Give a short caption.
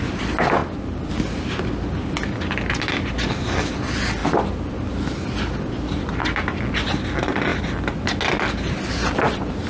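Glossy pages of a large, heavy photo book being turned by hand, one after another.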